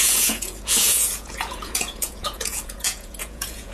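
Close-miked eating of pad thai noodles from a metal bowl with a spoon: two loud slurps in the first second and a half, then a scatter of spoon clicks and scrapes against the bowl.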